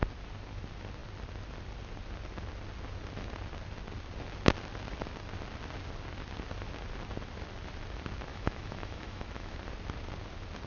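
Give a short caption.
Steady hiss with a low hum and scattered sharp clicks.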